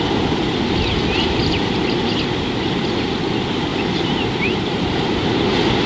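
Steady wind rumbling on an outdoor microphone, with faint, brief bird chirps scattered through the middle.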